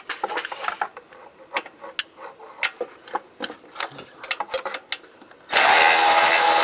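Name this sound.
cordless ratchet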